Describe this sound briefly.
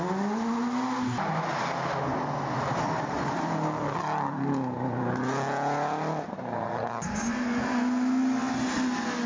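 Small rally hatchbacks, among them a Citroën Saxo and a first-generation Volkswagen Golf, taking a bend one after another at full pace, engines revving up through the gears and dropping as they lift off and brake, again and again.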